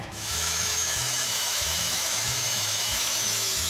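Handheld circular saw starting about half a second in and running steadily with a high whine as it cuts through a rotten wooden board.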